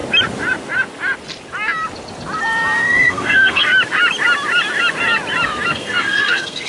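A pack of foxhounds in full cry: a few short, evenly spaced calls at first, then many baying voices overlapping from about two and a half seconds in.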